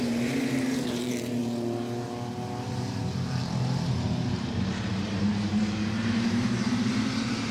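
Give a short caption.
Pack of mini truck race trucks lapping the oval, their engines rising and falling in pitch as they accelerate off the corners and pass.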